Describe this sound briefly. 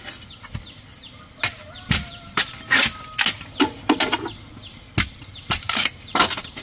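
Bamboo being chopped.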